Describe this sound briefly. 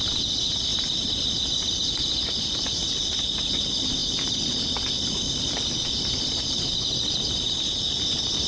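Chorus of singing insects, several kinds trilling steadily at different pitches at once. Faint scattered ticks of light rain fall among them.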